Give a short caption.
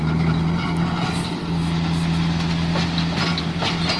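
Bobcat S185 skid-steer loader's diesel engine running steadily under load as it works its raised bucket over a dump truck's bed.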